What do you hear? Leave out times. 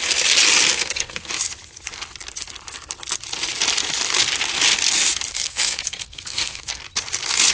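Brown kraft wrapping paper and tape being handled, crinkled and torn open by hand in irregular rustles and rips.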